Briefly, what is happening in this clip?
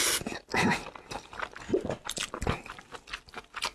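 Close-miked eating of noodles in black bean sauce.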